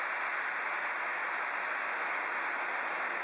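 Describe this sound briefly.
DR Class 23.10 (35.10) 2-6-2 steam locomotive venting steam.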